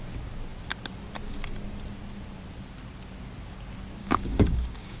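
Light metallic jingling and clicking of a metal spinner lure's hooks and blades as it is worked free of a landed largemouth bass's mouth by hand, with handling bumps and a low rumble underneath.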